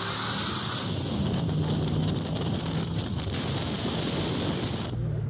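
A 1999 GMC Sierra pickup's engine pulling hard with a steady note, under loud wind noise rushing over the microphone. About five seconds in, the wind rush drops away and the engine note briefly rises and falls.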